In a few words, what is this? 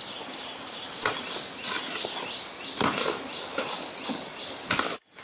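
hoe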